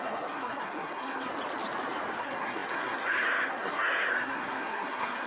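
Hooded crow giving two caws, each about half a second long and about a second apart, over a steady background hiss with faint high chirps.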